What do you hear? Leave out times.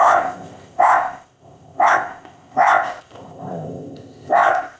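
A dog barking: one long drawn-out bark-howl.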